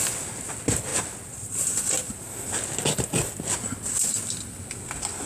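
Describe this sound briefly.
Wooden arrows being pulled out of a foam archery target, the shafts scraping out of the foam. About eight sharp clicks and knocks come at uneven intervals as the shafts knock together in the hand.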